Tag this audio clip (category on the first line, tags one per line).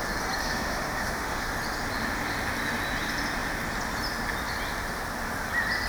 Soundscapes > Nature
sound-installation
Dendrophone
nature
natural-soundscape
data-to-sound
artistic-intervention
modified-soundscape
soundscape
field-recording
weather-data
raspberry-pi
phenological-recording
alice-holt-forest